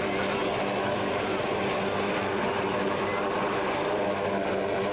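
AgustaWestland AW139 twin-turbine helicopter hovering low, its rotor and engines running with a steady, even drone.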